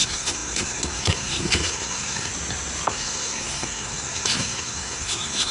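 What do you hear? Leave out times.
Machete blade scraping the green skin off a thin, freshly cut plant stem in quick, light strokes, heard as many faint irregular clicks and scrapes. A steady insect drone runs behind it.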